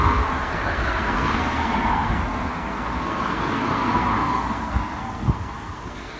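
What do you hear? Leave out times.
Wind rumbling on a hand-held microphone outdoors with handling knocks, over a soft steady background of outdoor street noise.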